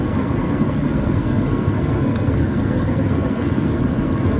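Steady hiss and rumble of a stir-fry cooking in a small wok over a high gas flame.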